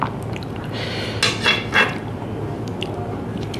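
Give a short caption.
Close-miked eating sounds: wet chewing and mouth and lip smacks as rice and chicken curry are eaten by hand, with fingers squelching through the rice. Scattered sharp clicks.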